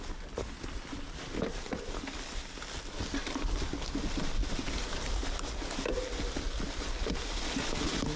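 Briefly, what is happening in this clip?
Wind rushing over a moving camera's microphone with rough rolling rumble, broken by scattered knocks and rattles.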